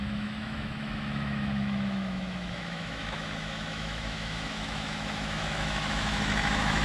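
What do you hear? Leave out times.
Force Gurkha Extreme's diesel engine driving on a rough forest track, its note rising and falling in pitch.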